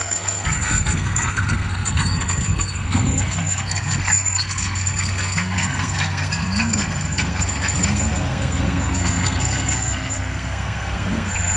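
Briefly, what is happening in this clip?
Heavy diesel engines of earthmoving machinery, a bulldozer and dump trucks, running steadily.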